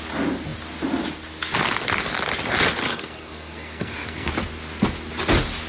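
Rustling and crinkling of heavy embroidered velvet and net fabric as it is handled and turned, with a few sharp clicks, over a steady low hum.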